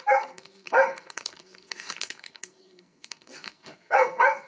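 Small dog barking in short, high yips: three in quick succession at the start and two more near the end. Between them there is a brief crinkling rustle.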